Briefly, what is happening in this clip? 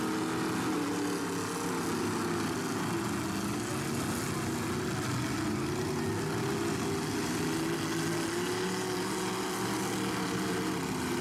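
Several demolition derby trucks' engines revving hard, their pitch rising and falling over and over without a break.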